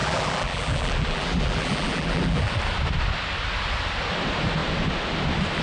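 Wind buffeting the microphone, an uneven low rumble that comes and goes over a steady hiss.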